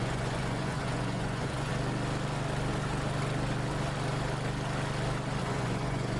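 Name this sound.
gasoline engine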